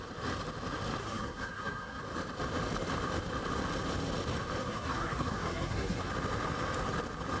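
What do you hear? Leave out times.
Steady road and engine noise of a vehicle driving at highway speed, heard from inside the cabin.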